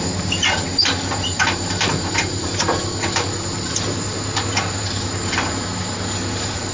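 Liquid-fuel camp stove burner hissing steadily under a cast iron skillet heating oil, with a dozen or so light clicks and taps as cookware is handled on the stove.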